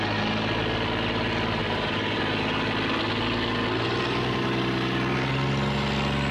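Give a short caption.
Boat engines running steadily, a barge's among them.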